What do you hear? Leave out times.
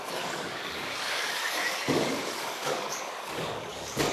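Radio-controlled electric buggies running on an indoor carpet track: motors whining and sweeping up and down in pitch with the throttle, over a constant hiss of tyres, with several sharp knocks.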